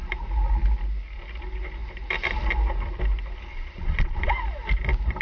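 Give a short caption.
Wind and water noise aboard a sailing yacht under way: a heavy, gusting rumble of wind on the microphone over the rush of water along the hull.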